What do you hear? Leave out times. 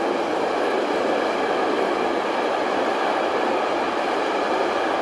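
A train running past on the rails.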